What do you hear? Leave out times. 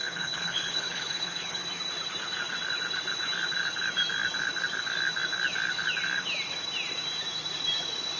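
Tropical forest insect chorus of cicadas and crickets.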